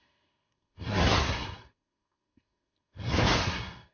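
A man breathing out heavily twice, close to the microphone: two hissing rushes of breath, each about a second long, about two seconds apart.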